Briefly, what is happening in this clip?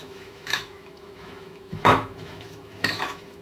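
Metal spoon clinking and scraping against a glass mixing bowl while stirring a thick mix of mashed banana, oats, chocolate and honey.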